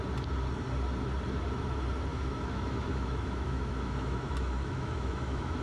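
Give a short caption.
Turboprop airliner engine with a six-bladed propeller running at low power on the ground, heard from inside the cabin as a steady low drone with an even hum.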